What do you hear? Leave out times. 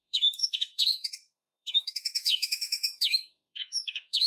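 White-rumped shama singing in phrases of rapid, sharp, high trills and chatter mixed with lower whistled warbles.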